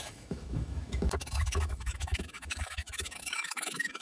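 A small plastic spoon scraping and tapping against the inside of a metal mixing bowl as powdered sauce mix is pushed out into a canning funnel: a quiet run of irregular light scrapes and clicks.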